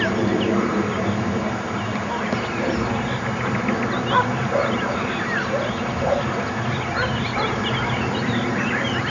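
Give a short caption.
Many short bird chirps and little whistled glides, scattered throughout over a steady low hum.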